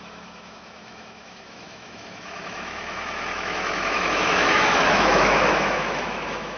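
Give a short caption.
Road vehicles passing close by one after the other, each swelling and fading away.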